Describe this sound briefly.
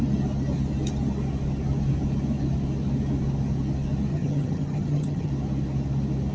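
A steady low hum and rumble of background noise, even throughout, with no distinct events.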